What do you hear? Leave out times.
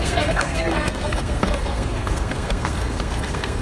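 City street background picked up by a handheld phone microphone.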